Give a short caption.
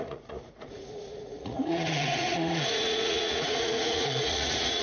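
Wood lathe running with a walnut bowl spinning on it, first with a bowl gouge cutting the outside to true up the warp left from drying.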